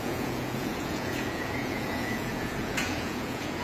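Steady hum and hiss of dairy milking-parlour machinery running, with a faint thin whistle partway through and a single sharp click about three seconds in.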